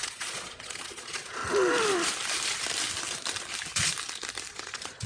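Thin plastic zip-lock bags of diamond painting drills crinkling as they are handled, with one sharp click about four seconds in and a short falling vocal hum about two seconds in.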